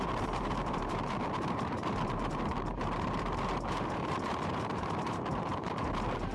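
Passenger train running at speed, heard from aboard: a steady rumble of the wheels on the rails mixed with wind noise.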